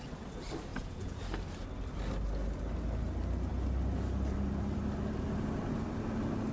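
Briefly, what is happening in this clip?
Vehicle engine and road noise heard from inside the cabin while driving through soft sand dunes.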